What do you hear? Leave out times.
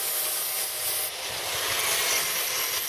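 Angle grinder with an abrasive disc sharpening the steel knife sections of a sickle-bar mower's cutter bar, one tooth at a time.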